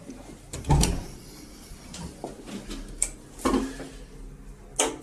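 Scattered handling knocks and clicks in a small tiled toilet room: a dull thump about a second in, then a few sharp ticks and a sharp click near the end.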